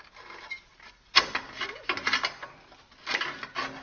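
Thin tin heat shield on the passenger-side exhaust manifold of a 1977 Chevrolet C10 being bent and torn off by hand: three bursts of metallic scraping and clinking, the sharpest about one and a half seconds in. The loose shield is the owner's suspect for the truck's rattle under light throttle.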